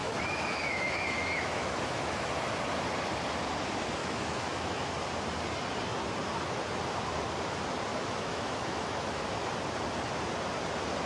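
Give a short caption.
Steady rushing of the Kulen Mountain waterfall and the rocky stream below it, an even wash of falling water.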